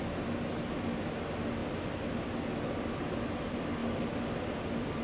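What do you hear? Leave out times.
Steady jet engine noise: an even rush with a faint low hum that holds the same loudness throughout.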